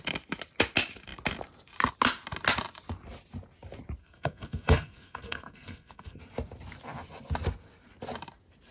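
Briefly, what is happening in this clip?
Disc packaging being handled by hand: paper and plastic rustling and crinkling, broken by irregular sharp clicks and knocks of the cases.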